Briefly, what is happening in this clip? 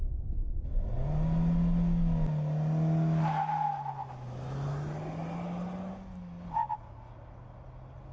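Low road rumble inside a moving Hyundai Alcazar SUV gives way to the Alcazar accelerating away. Its engine note rises, dips and rises again.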